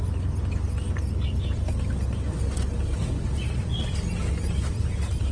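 Baby monkey sucking milk from a bottle: faint, irregular small wet clicks of suckling over a steady low rumble.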